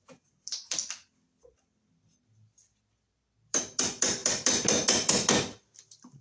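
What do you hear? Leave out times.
Wire mold switch box plate being tapped down into place with pliers.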